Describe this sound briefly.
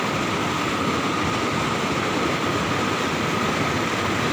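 Muddy flash-flood water rushing in a torrent: a steady, unbroken noise of fast-moving water.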